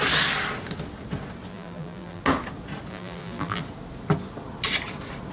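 AP Bobinquick-135 bulk film loader being handled on a table: a brief scraping rustle at the start, then a few sharp clicks and knocks as its hinged lid is opened and parts are taken off and set down, the loudest about two seconds in and at the very end.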